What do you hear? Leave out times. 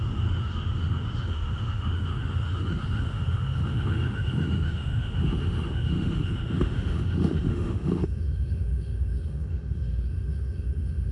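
Outdoor ambience: a steady low rumble under a chorus of calling insects or frogs.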